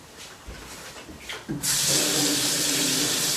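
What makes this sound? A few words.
faucet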